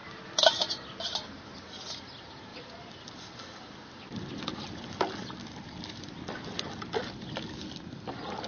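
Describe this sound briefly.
Wood fire crackling in a metal stove under an aluminium cooking pot, with scattered sharp clicks and knocks.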